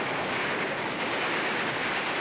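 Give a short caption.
Steady, dense din of battle.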